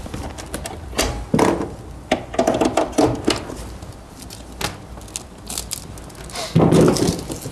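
Handling noise of a mains plug and cable being fitted into a wall outlet: irregular clicks, knocks and rustling, with a heavier knock about seven seconds in.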